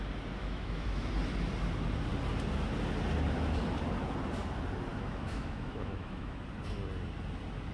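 Steady low rumbling background noise, with a kitchen knife chopping on a cutting board four times, about once a second, in the second half.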